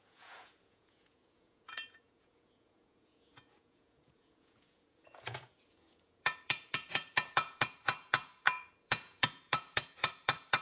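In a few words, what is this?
heat gun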